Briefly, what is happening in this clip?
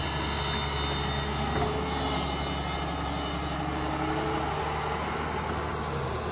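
Radio-controlled model excavator at work: its motors whine at several shifting pitches as the boom and bucket dig, over a steady low hum, with a few sharp clunks.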